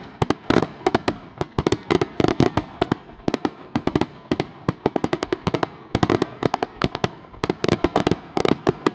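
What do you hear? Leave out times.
Aerial fireworks display: a couple of single bangs.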